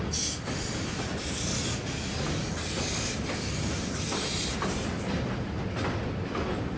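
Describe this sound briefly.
Freight train cars rolling on the rails, heard from aboard, behind Western Maryland 2-8-0 steam locomotive 734: a steady clickety-clack over rail joints, with a thin wheel squeal coming and going on the curve.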